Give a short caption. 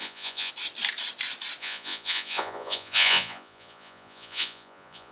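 Aerosol can of high-heat spray paint shaken.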